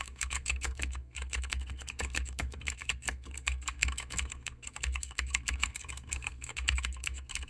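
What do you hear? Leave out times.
Fast, continuous typing on a computer keyboard.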